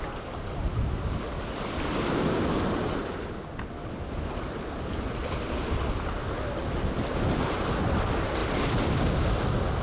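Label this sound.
river waves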